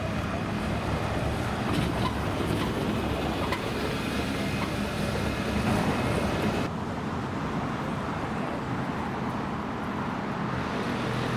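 Iveco city buses driving past on a cobbled street: engine hum and tyre noise over steady street traffic. The sound changes abruptly about six and a half seconds in, as the recording cuts to another take.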